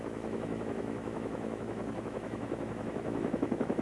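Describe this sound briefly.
Helicopter's rotor and engine running steadily, heard from aboard, with a fast, even pulsing chop from the blades.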